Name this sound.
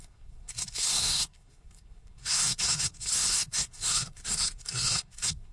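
hacksaw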